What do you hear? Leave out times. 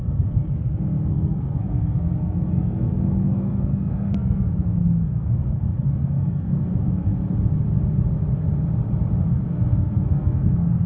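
Inside the cabin of a Lada Vesta with an AMT robotized gearbox at highway speed: steady low engine and road rumble from its four-cylinder petrol engine.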